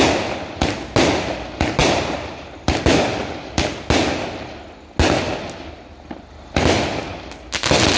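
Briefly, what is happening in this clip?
A Pyro Slut 'Salute and Color' consumer firework cake firing a rapid volley of aerial shells.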